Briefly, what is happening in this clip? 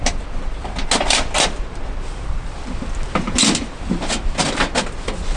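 Tent-pitching handling sounds: a run of irregular knocks and clicks as tent stakes and guy lines are set.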